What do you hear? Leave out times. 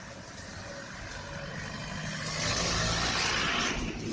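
A city bus driving past close by.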